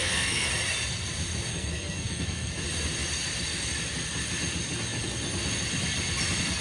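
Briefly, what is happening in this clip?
Freight train rolling past, a steady low rumble of wheels on the rails.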